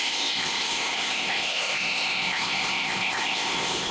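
Electric hair clippers buzzing steadily as they cut hair, with a few faint clicks.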